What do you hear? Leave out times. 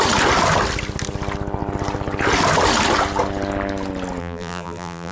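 Tandem-rotor CH-47 Chinook helicopter fading in, its fast rotor chop and engine tones steady.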